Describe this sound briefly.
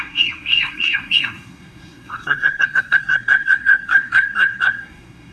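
White cockatoo whistling: a run of about seven quick falling whistles.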